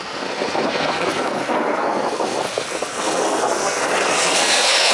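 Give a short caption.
Jet engines of a Batik Air Airbus A320 on final approach for landing: a steady, loud jet noise.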